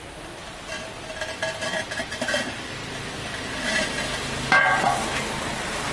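Ceramic toilet-tank lid clinking and scraping as it is handled, then set down on the cistern with a sharp clack, followed by a smaller knock just after.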